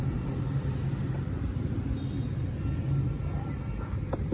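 Steady low rumble with a faint high hiss: outdoor background noise.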